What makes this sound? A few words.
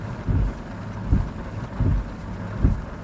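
windscreen wiper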